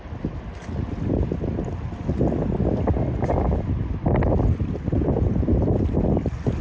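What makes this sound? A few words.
wind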